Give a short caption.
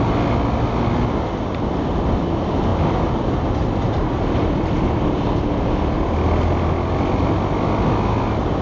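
Trail motorcycle engine running under load on a rough dirt track, heard from the rider's helmet.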